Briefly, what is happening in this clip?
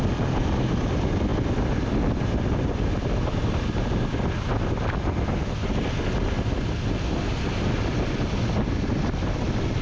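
Steady wind rush over a GoPro microphone on a BMW S1000XR motorcycle under way, with the bike's inline-four engine running underneath.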